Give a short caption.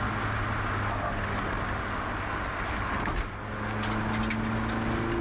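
Rally car engine pulling hard at speed, heard inside the cabin with road and wind noise. The engine tone holds steady.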